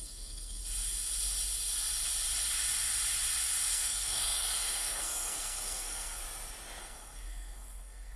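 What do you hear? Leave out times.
Air hissing out of a pressure brake bleeder's tank as it is vented after the bleed, letting off the last of its pressure.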